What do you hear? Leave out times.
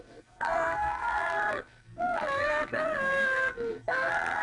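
A young child screaming in a tantrum.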